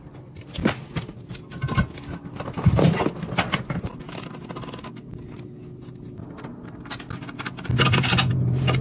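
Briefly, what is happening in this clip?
Toilet parts and packaging being handled and fitted.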